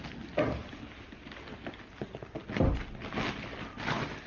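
Plastic wrap on a cardboard shoebox crinkling and scratching as it is slit open with a box cutter. Two louder knocks against the box come about three seconds in and near the end.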